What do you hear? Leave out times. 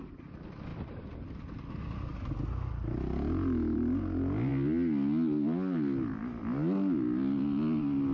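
Motocross dirt bike engine under hard riding, revving up through the gears with its pitch climbing and falling again and again.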